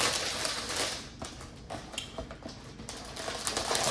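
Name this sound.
rustling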